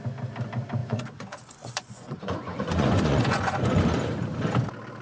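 Camper van's engine running, heard from inside the cab while driving, with a steady low rumble. It grows louder and fuller for a couple of seconds from about halfway, then eases off, with a few light clicks and rattles a little before that.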